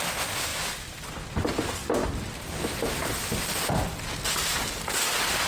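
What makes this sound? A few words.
bubble wrap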